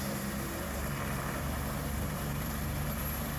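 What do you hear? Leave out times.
State police twin-turbine Bell 429 helicopter running on the ground with its rotor turning: a steady turbine whine over an even rotor beat.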